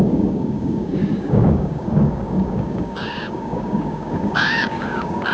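A low rumble with a faint steady tone over it. About halfway through, short, high, arching bird-like calls begin and repeat about four times, closer together toward the end.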